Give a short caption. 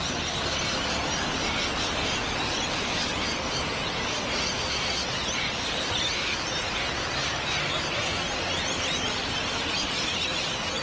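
Many birds chattering and chirping at once, in a dense, steady chorus of short high calls, over a low hum of street traffic.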